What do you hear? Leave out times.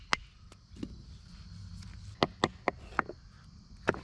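A knife chopping through a thin wooden stick on a plastic cutting board.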